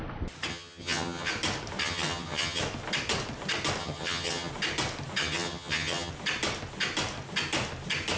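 Hand plane run on a mitre shooting board, trimming mitre cuts: a quick, even run of short shaving strokes, about two a second, each a brief hiss of the iron taking a shaving.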